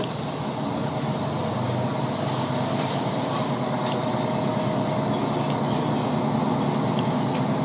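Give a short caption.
Diesel railcar pulling away and accelerating, heard from inside the passenger cabin.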